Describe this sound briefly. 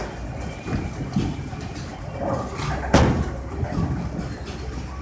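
Bowling alley din: the steady low rumble of bowling balls rolling down the lanes.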